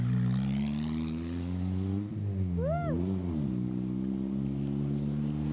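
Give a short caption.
Engine of an Afghan-built prototype sports car revving.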